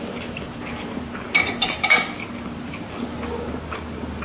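A metal spoon clinking against a ceramic plate: a quick cluster of clinks about one and a half seconds in, the last one the loudest.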